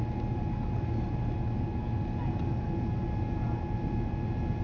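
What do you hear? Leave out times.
General Electric GE90 turbofan of a Boeing 777-300ER heard from inside the cabin in flight: a loud, steady drone with a constant whine over it.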